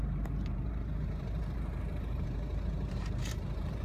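Ford Focus 1.6 TDCi four-cylinder diesel engine idling steadily. A couple of brief knocks or rustles of handling noise come over it, the most marked about three and a half seconds in.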